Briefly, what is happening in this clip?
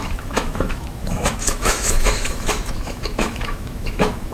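Close-up eating sounds: a man chewing and crunching spicy kimchi with instant ramyeon noodles, with many small wet clicks of chewing.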